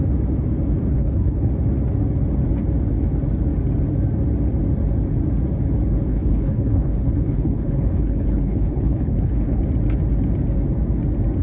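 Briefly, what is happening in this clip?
Cabin noise of an Airbus A321neo taxiing, heard from a window seat: a steady low rumble with the engines' hum at taxi power and no spool-up.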